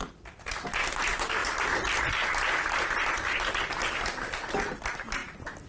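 Audience applause, swelling about a second in and dying away near the end.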